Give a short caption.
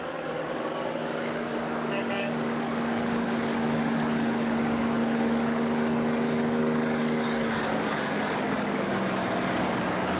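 Vintage trucks driving past in a line.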